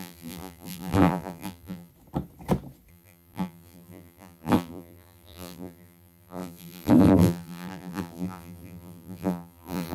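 Light clicks, taps and scrapes of a metal screwdriver turning a screw into a small engine's recoil starter pulley to clamp the new pull cord. A louder knock comes about three quarters of the way through.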